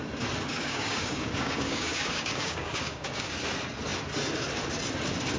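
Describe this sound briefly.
Freight train of hopper cars rolling past at close range: a steady clatter of steel wheels on the rails, with rapid sharp clicks as the wheels cross the joints.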